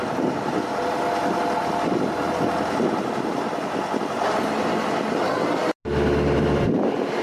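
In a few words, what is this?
combine harvester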